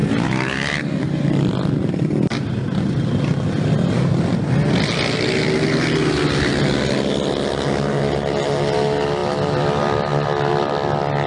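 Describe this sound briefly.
Small motorcycle engines revving hard as the bikes race past, the engine pitch rising and falling with each pass.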